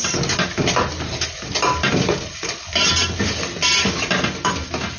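A metal spoon stirring thick tomato sauce in a metal pot, with irregular scrapes and clinks against the pot as tomato paste is mixed in, over a light sizzle of the sauce cooking.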